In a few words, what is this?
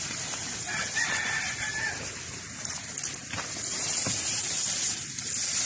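rooster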